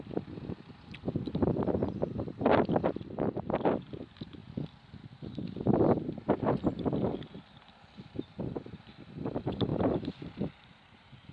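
Wind buffeting a phone's microphone in irregular gusts, dying down near the end.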